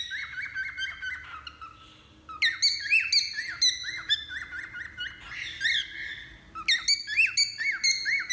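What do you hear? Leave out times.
Cockatiel singing: four phrases of quick warbling whistles and chirps that glide up and down, with short pauses between them.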